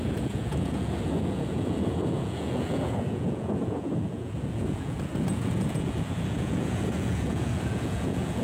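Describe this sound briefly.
Steady wind rushing over the microphone of a moving camera, with road and traffic noise underneath.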